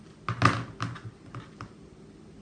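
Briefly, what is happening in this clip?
Scissors snipping through satin ribbon ends: a handful of short, irregular snips and clicks.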